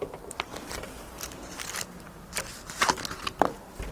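Hands bending a young wired Thuja's trunk and handling its foliage and plastic pot: faint scattered crackles and rustles, with a few sharper clicks about three seconds in.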